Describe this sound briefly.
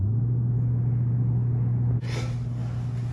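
A steady low hum.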